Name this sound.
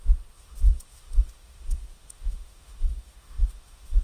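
footsteps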